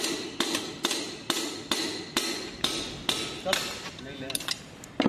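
A hammer strikes metal repeatedly, about two blows a second, each with a short ringing tone, with a louder clatter near the end. It is driving the number-four piston and connecting rod out of the bore of a Hyundai i20 engine, whose rod bearing seized for lack of oil.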